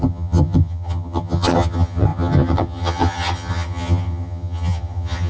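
Plastic side trim panel on a 5th-gen Toyota 4Runner's centre dash being pried off with a plastic trim removal tool: a series of sharp clicks and snaps as its press-in clips let go, the loudest about one and a half seconds in.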